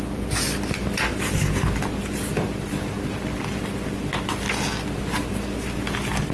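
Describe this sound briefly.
Small cards and a phone being handled on a table: scattered faint clicks, taps and rustles.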